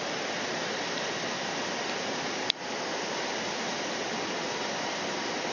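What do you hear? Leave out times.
Heavy rain pouring down in a steady, even hiss.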